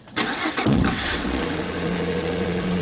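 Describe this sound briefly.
Boat's outboard motor starting.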